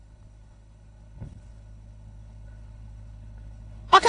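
A car engine running with a low, steady hum, and a brief sound about one and a half seconds in.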